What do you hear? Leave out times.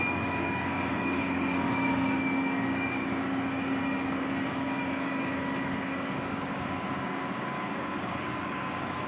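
Heavy diesel construction machinery running steadily, with a high steady whine over the engine noise.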